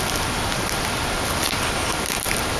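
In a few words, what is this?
clicks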